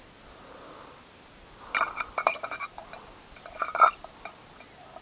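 Metal camp cookware clinking: two short clusters of knocks and rings, about one and a half seconds in and again about three and a half seconds in, as the mug and pot are handled and set on rock.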